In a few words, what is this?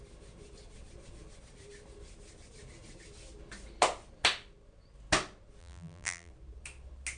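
hand snaps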